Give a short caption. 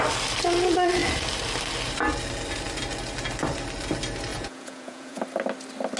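Rolled egg omelette with ham frying and sizzling in a rectangular nonstick pan, with a spatula tapping and scraping as it presses the roll into shape.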